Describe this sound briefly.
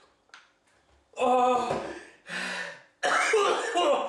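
A man coughing and clearing his throat over and over, his mouth burning from extremely hot chilli sauce.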